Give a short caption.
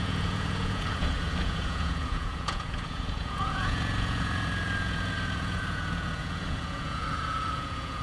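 Kawasaki Vulcan 900 V-twin engine running at road speed, with wind noise on the bike-mounted microphone.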